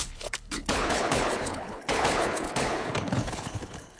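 Gunfire in a film shootout: a few separate sharp shots in the first second, then a dense, rapid volley that runs on until near the end.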